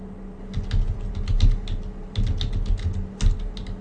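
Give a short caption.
Typing on a computer keyboard: quick runs of key clicks in three bursts, as a terminal command is typed and entered.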